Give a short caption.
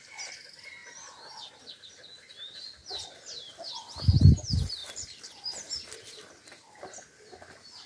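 Small birds chirping in quick, high, repeated calls.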